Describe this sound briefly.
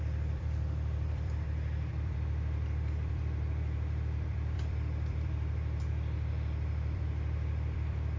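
Large engine running with a steady low drone.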